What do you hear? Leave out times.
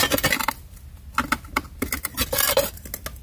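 Rocks clicking and scraping as a hand tool pries at stones wedged in a rock crack, in irregular short knocks with a few louder clusters. The rock is not coming loose.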